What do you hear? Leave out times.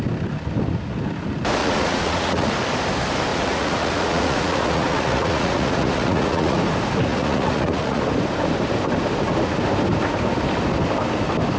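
Rushing roar of a swollen, fast river in spate.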